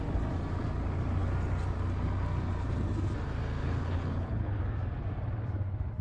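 ATV engine running steadily while riding over gravel, with the tyres crunching on the stones. The gravel noise eases about four and a half seconds in as the machine rolls off onto dirt.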